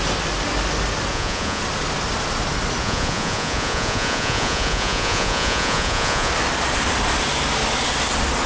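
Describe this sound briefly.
Low, steady rumble of a stationary car heard from inside its cabin.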